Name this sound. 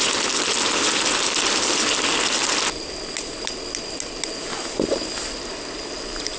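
egg whisking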